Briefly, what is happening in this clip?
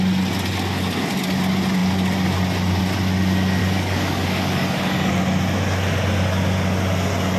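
Kubota DC-70 rice combine harvester's diesel engine running steadily at a constant pitch, with the noise of its harvesting machinery.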